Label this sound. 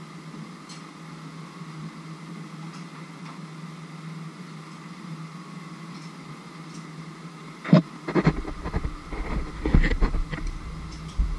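cookware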